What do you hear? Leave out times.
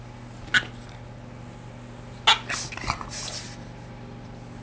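Boston Terrier making short high-pitched whining vocal sounds.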